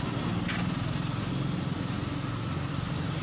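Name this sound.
motor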